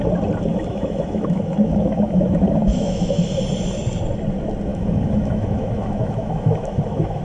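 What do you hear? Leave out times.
Scuba diver breathing through a regulator underwater.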